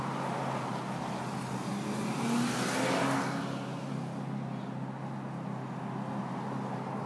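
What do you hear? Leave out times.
Ferrari V8 sports cars accelerating hard through the gears as they pull away past the listener.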